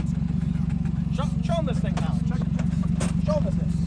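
Engine idling with a steady low drone that runs through the whole stretch, with faint voices in the background.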